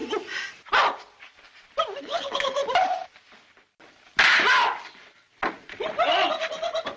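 Laughter: a person laughing in several bursts with short pauses between them.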